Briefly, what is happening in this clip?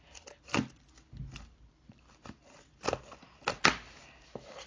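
Slime being pulled apart and pushed into a glass mason jar by hand: a string of sticky clicks and pops, with a few sharper knocks of the jar and containers against the table.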